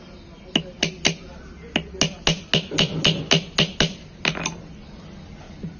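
A small hammer tapping rivets to fix a lining onto a brake shoe: about fourteen sharp metallic taps, roughly four a second, with short breaks between runs, stopping about two-thirds of the way through.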